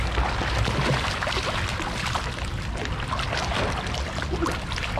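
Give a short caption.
A swimmer's freestyle strokes splashing, with water sloshing and slapping close to the camera in repeated short splashes.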